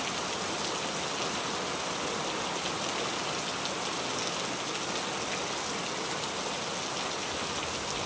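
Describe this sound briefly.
Steady rain falling: an even hiss with the patter of single drops scattered through it.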